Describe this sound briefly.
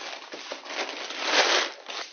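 Bubble-wrap plastic packaging crinkling and rustling as hands pull a box out of it.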